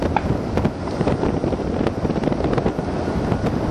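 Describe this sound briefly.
Distant crackling roar of a JAL Airbus A300-600's twin jet engines as the airliner rolls out on the runway after landing, mixed with wind buffeting on the microphone.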